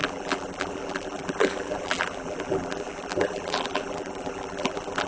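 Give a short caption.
Small screwdriver driving the screws of an HP Envy 4 laptop's bottom cover: irregular light clicks and ticks of the driver and the case.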